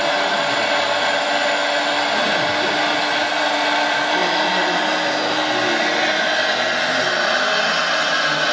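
Hydraulic pump of a large-scale RC excavator running steadily as the machine digs and swings a bucket of soil.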